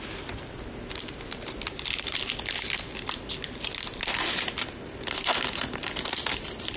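Foil wrapper of a Panini Contenders football card pack being torn open and crinkled by hand, in crackling bursts that are loudest about five seconds in.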